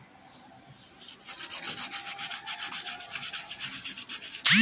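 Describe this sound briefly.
Paintbrush scrubbing back and forth on sketchbook paper in quick rubbing strokes, laying on watercolour.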